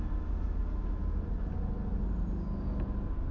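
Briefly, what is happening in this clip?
Steady low drone of a diesel train's engine and air conditioning heard inside the passenger carriage.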